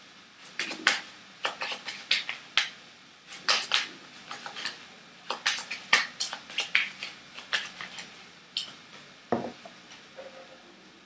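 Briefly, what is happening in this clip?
Tarot cards being handled and laid down on a wooden table: a quick irregular run of sharp clicks and taps.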